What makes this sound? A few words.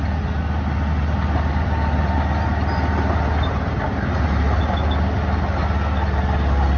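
diesel engine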